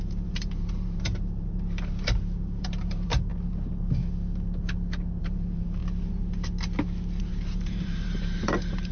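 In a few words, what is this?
parking sensor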